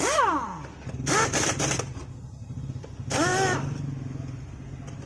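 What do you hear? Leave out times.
Pneumatic impact wrench run in six short trigger bursts on a scooter's rear wheel nut, each burst a hiss of air with a motor whine that rises and falls. A steady low hum runs underneath.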